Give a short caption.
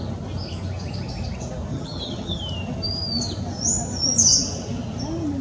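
Several birds chirping and calling, with high chirps and short whistles, some sliding down in pitch, over a faint steady background hum.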